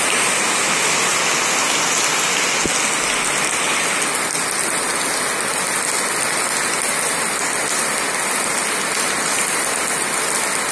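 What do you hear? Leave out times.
Heavy rain pouring onto wet concrete paving and puddles.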